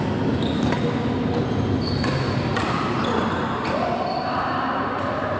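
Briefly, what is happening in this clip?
Badminton rally.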